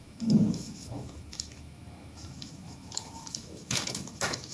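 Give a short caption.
Small sharp plastic clicks and taps as the loose louver slats of a Passat B5 centre air vent grille are handled and fitted back together.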